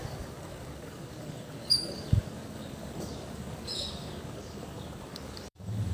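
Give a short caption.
Outdoor ambience with a few short, sharp bird chirps.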